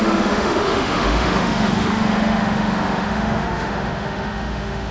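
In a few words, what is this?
truck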